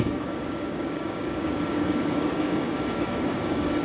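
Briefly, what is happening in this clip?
Electric multiple-unit passenger train standing at the platform, its onboard equipment giving a steady hum.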